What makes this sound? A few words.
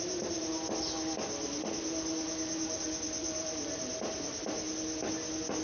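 insects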